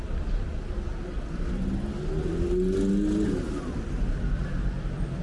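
City street traffic: a steady low rumble, with one vehicle's engine passing close and swelling to its loudest about two and a half seconds in.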